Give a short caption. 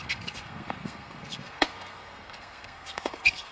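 Tennis rally on a hard court.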